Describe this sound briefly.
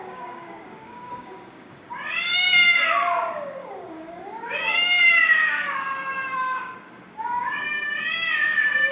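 Domestic cats caterwauling in a face-off: a run of about five long, drawn-out yowls that rise and fall in pitch, with short breaks between them. This is the threat yowling of cats squaring up to fight.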